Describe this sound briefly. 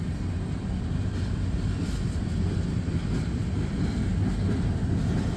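Norfolk Southern freight train rolling past close by, its tank cars and covered hopper cars rumbling steadily on the rails.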